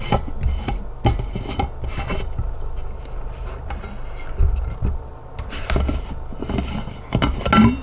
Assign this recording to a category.
Sound effects > Objects / House appliances